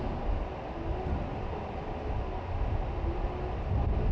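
Two sharp knocks, one at the start and one near the end, over a steady low rumble.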